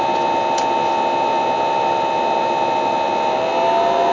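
Cooling fan of a Lucky Miner LV07 SHA256 ASIC miner running with a steady whirring whine. About three and a half seconds in, its tone shifts slightly as the automatic fan control speeds the fan up to cool the warming ASIC chip.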